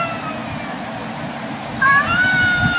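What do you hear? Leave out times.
Domestic cat caterwauling: a run of long, drawn-out yowls, each rising sharply.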